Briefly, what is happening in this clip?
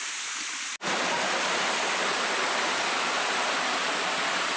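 Rushing water of a mountain waterfall, a steady, loud noise.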